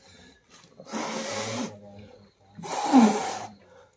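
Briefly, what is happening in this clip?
A man blowing rescue breaths into a newborn calf's nose and mouth.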